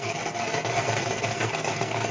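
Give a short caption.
Apple optical colour sorter running as it sorts kalonji (nigella) seeds.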